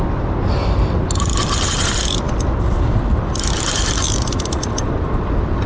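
Spinning reel being cranked in two bursts of rapid clicking gear noise, about a second in and again about three and a half seconds in, winding in a hooked fish near the end of the fight. Strong wind rumbles on the microphone throughout.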